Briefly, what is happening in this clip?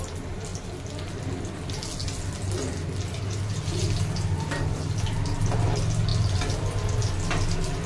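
Hot oil sizzling steadily around a breaded sweet corn cutlet shallow-frying in an aluminium kadai. A steel ladle taps and scrapes against the pan now and then.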